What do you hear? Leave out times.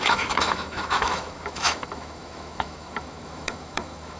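Handling noise: a flurry of rustling and light knocks as the camera is moved.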